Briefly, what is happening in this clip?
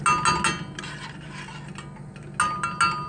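Metal spoon stirring a yogurt-and-egg soup batter in a stainless steel pot, clinking and scraping against the pot's sides and bottom. It comes in several louder flurries of clinks.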